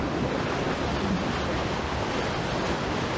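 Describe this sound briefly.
Rushing whitewater of a river rapid heard from a kayak running it, a steady churning wash with some wind buffeting on the microphone.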